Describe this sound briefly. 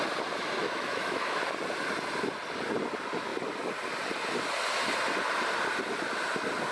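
Jet airliner engines running on the runway: an Airbus A321neo's Pratt & Whitney geared turbofans.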